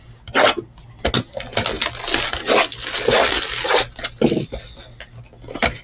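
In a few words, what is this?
shrink-wrap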